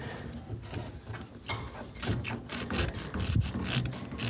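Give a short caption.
Rubber primer bulb on an outboard fuel line being squeezed by hand again and again, giving irregular short rubbing and clicking sounds. It is pumping fuel to start a siphon out of the boat's fuel tank.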